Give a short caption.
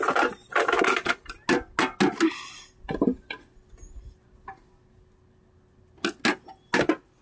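Plush toys handled and shifted about on metal tins: clusters of knocks, taps and rustles.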